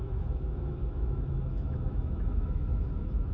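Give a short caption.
Tram running along the line: a steady low rumble of wheels and track.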